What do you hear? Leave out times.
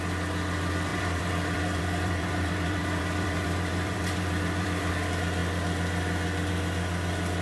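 Antonio Carraro TC5800F tractor engine running steadily at working speed, driving an offset flail mower through grass, heard from inside the cab.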